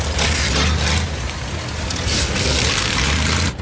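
A vehicle engine running close by: a loud, steady low rumble under a broad rushing noise. It cuts off abruptly near the end.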